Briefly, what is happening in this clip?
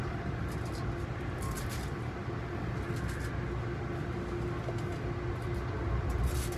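Ride noise inside a moving Amfleet I passenger coach: a steady low rumble from the running gear with a constant faint hum, and a few sharp ticks and creaks from the car now and then.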